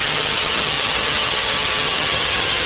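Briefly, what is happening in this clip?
Small FPV racing quadcopter's electric motors and propellers whining in flight, the pitch wavering up and down with the throttle over a heavy rushing hiss.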